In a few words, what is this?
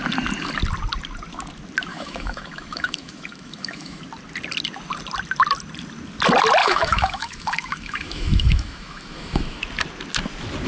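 water splashing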